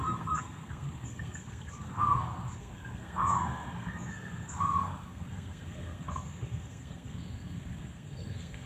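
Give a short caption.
Zebra doves calling.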